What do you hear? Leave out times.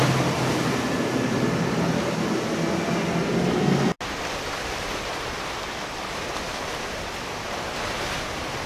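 Formula powerboats running at speed through choppy water: engine drone with hissing spray and waves, and wind on the microphone. It comes in four stretches split by abrupt cuts. The first is loudest, with a steady engine drone, and the last is quietest.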